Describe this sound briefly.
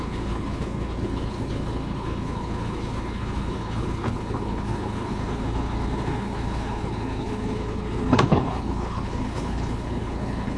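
Volkswagen Eos's electro-hydraulic folding hardtop closing.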